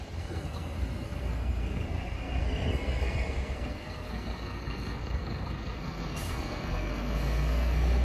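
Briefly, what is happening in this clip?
Articulated city bus engine running close by as the bus pulls away from the stop.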